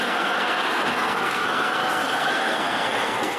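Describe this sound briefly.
Articulated tram rolling past on a curve of track, a steady running rumble of wheels on rail.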